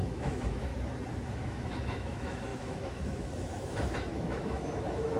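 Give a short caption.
Running noise of a Kintetsu two-car local train heard from inside the car: a steady rumble of wheels on rail with a few clicks over rail joints.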